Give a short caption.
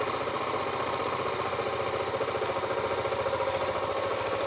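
An engine running steadily at an even speed, with a fast regular pulse and a steady hum.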